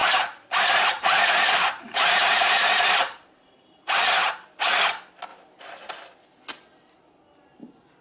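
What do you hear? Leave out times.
Mini electric sewing machine running in short stop-start bursts.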